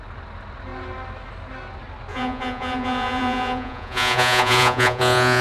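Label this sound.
truck horn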